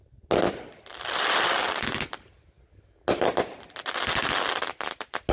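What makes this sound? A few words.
firework cake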